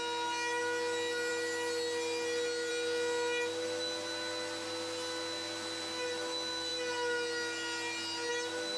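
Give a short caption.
Router spinning in a router table, cutting the edge of a plywood board fed along the bit: a steady motor whine whose pitch dips and shifts slightly as the cut loads it.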